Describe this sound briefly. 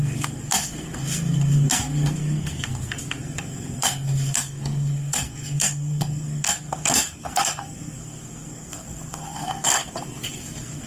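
Hard plastic clicks and taps from a hippo dentist toy being handled.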